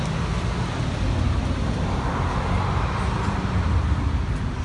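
Steady low outdoor rumble, with a brief hiss near the end.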